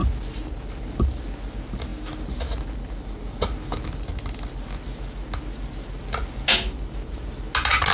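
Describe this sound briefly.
Plastic action-camera mount pieces and a waterproof camera housing being handled and clipped together.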